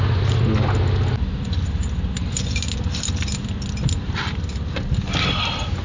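A bunch of keys on a lanyard jangling in the hand, in clusters of sharp clicks, with a few knocks and rustles as a person climbs into a car's driver's seat.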